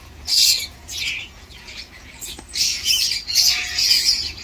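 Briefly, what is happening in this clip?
A flock of European starlings, adults and juveniles, giving scratchy chattering and squawking calls in repeated bursts, with some wing flapping.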